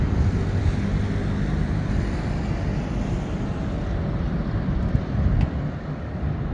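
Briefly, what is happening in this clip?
City street traffic at an intersection: a steady low rumble of car engines and tyres.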